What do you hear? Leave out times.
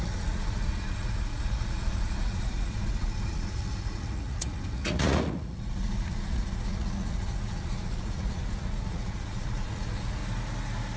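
Ford F-250's 390 cubic inch V8 idling steadily.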